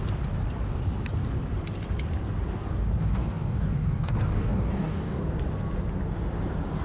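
Climbing gear (cams and carabiners) clinking, with hands and shoes scraping on granite while climbing a crack, in scattered short clicks over a steady low rumble.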